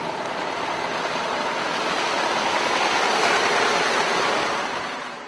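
A small SUV driving slowly past close by on a dirt road: a steady hiss of tyre and engine noise that swells as it nears, then fades out to silence near the end.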